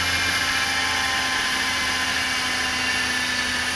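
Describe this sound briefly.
Car engine idling on a rolling-road dyno over a steady rushing noise, with a faint whine that falls slowly in pitch as the rollers and wheels coast down.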